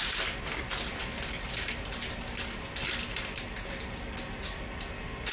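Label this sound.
card pack wrapper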